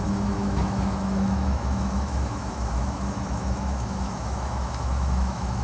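Kitchen faucet running, water splashing into a stainless steel sink as a hair bundle is rinsed and wrung under the stream, with a low steady hum underneath.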